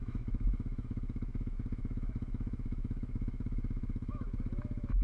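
SSR150 pit bike's single-cylinder four-stroke engine idling with a steady, fast, even beat. About four and a half seconds in, heavy low thumps come in over it.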